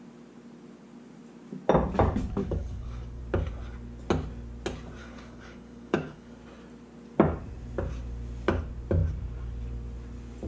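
Metal spoon clinking and scraping against a ceramic bowl as confectioner's sugar is stirred into melted butter for a glaze. The irregular sharp clinks begin about one and a half seconds in and keep coming every half second or so.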